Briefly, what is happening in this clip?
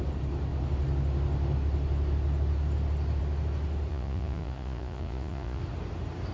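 City transit bus engine and drivetrain heard from inside the cabin.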